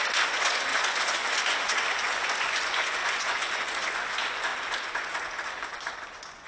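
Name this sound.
audience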